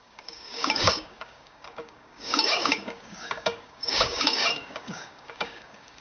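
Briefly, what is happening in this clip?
Yamaha XS650 engine being kicked over on its kickstarter.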